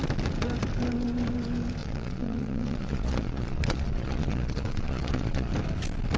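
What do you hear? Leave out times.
Loud, steady rumble and rattle of a moving vehicle, heard from on board, with scattered sharp clicks.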